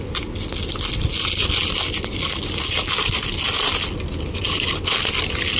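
Plastic wrapping crinkling and rustling, with small clicks, as a piece of cold-porcelain paste is taken out of it.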